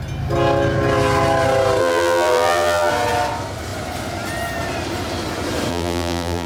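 Locomotive air horn with several chimes, which the uploader guesses is a first-generation Nathan K5HL, sounding one long blast of about three seconds as the locomotive passes, its chord dropping slightly in pitch. Under it and after it comes the low rumble of the locomotives and the freight cars rolling past.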